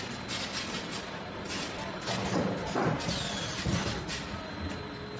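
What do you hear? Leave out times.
Multi-head cooking-oil filling machine and its bottle conveyor running.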